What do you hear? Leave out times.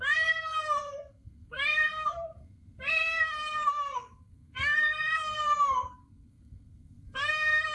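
Tomcat in heat yowling a mating call to a female.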